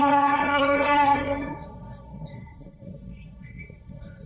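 Horn of an approaching WDG3A diesel locomotive, still out of sight, sounding one steady blast of about two seconds that stops cleanly. Birds chirp throughout.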